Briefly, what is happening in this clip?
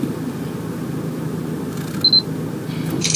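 Low, steady rumble of a vehicle idling, heard from inside the cabin, with light handling noise on the camera.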